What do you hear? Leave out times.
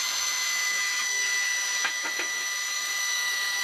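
Compact trim router running at full speed with a steady high whine, routing shallow freehand grooves into wood. Its pitch dips briefly several times as the bit bites into the cut.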